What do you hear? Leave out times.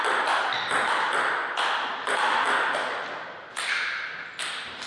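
Table tennis rallies: the ball clicks sharply off rackets and table in quick alternation, first in a short exchange.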